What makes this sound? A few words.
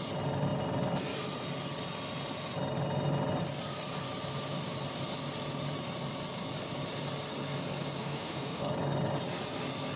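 spray gun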